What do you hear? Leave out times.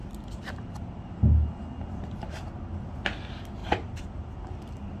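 Foil sauce pouches being handled on a table: scattered crinkles, taps and clicks, with scissors snipping open a retort sauce pouch.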